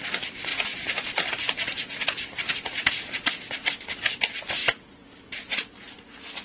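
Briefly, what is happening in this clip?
US dollar bills being counted by hand, a fast run of crisp paper flicks and rustles as each note is thumbed over in a folded stack.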